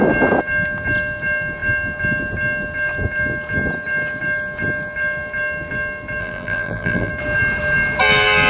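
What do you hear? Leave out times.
The last container wagons of a freight train rumble past, clattering over the rails.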